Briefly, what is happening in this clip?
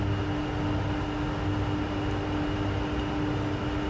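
Steady hum of running machinery: a constant mid-pitched tone with a fainter high whine above it, over an even hiss.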